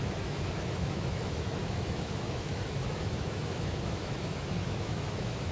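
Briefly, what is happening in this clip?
Bou Sra waterfall pouring, its river running high and muddy.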